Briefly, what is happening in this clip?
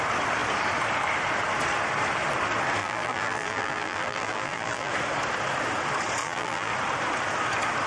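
HO-scale model freight cars rolling past on track, their wheels making a steady, even rolling hiss with a few faint clicks.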